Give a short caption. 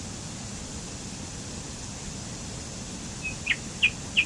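Rocky mountain stream running in a steady rush.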